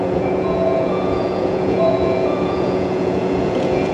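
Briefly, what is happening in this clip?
Yellow JR West 115 series electric train running past and pulling away, with a steady rumble of motors and wheels on rail.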